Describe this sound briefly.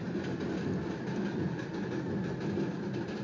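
Loud, steady roar of a packed festival crowd, many voices blending into one dense rumble.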